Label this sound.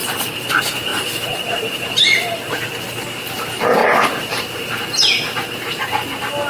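dog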